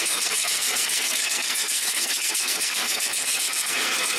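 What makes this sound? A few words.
power tool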